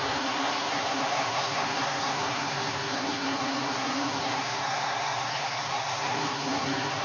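Arena goal horn blaring steadily for a home-team goal, several held tones at once, over a cheering hockey crowd.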